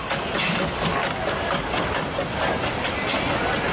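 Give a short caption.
Small steam tank locomotive sounding its steam whistle.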